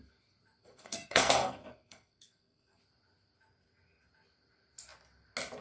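Small metal vacuum-cleaner motor parts being handled and set down on a wooden table. There is one loud clatter about a second in, a couple of light clicks after it, and two more knocks near the end.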